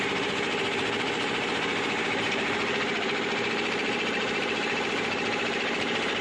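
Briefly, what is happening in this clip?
A backhoe's diesel engine running steadily under load while it digs, with crowd voices mixed in.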